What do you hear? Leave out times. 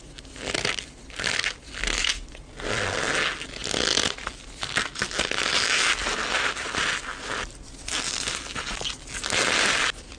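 Bare hands squeezing and crushing blocks of gym chalk packed in cornstarch powder: dry, crumbly crunches in irregular bursts as the blocks break apart and the powder compresses.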